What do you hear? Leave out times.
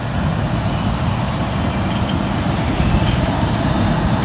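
Stadler ABe 4/12 three-car low-floor electric multiple unit passing on metre-gauge track.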